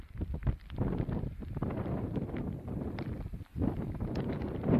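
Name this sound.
wind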